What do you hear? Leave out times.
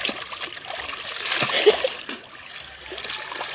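River water splashing and trickling as a person wades through shallow water and scoops it over her face to rinse off soap.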